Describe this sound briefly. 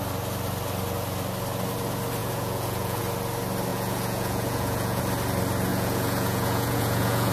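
Toro Super Recycler push mower's engine running steadily under load while cutting tall grass.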